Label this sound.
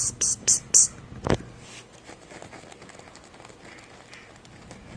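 person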